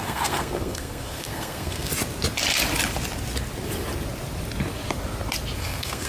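Boiled snails being picked at and eaten by hand: irregular small clicks and crunches of shell, with a denser cluster about two and a half seconds in.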